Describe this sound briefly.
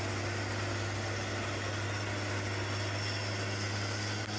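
Diesel engines of trucks pulling up a wet hill, each a steady low drone.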